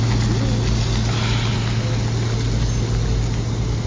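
Gendarmerie vans' engines idling nearby: a steady low hum over faint outdoor noise.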